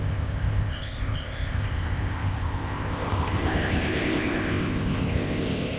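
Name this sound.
traffic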